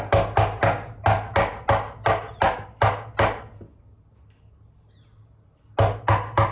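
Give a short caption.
Wooden knocks from a wooden plough plane being tapped on a wooden workbench.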